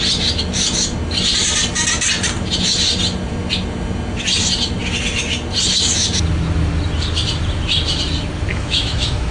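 Swallows chirping: short high-pitched calls in quick clusters that start and stop every second or so.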